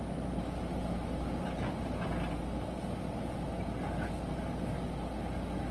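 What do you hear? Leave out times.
JCB 3DX backhoe loader's diesel engine running steadily while the backhoe works, with a few sharp knocks of the bucket on brick and concrete rubble.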